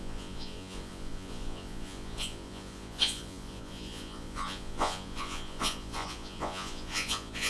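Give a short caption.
Eating sounds: a mouthful of cooked greens being chewed, with a fork picking at a paper bowl.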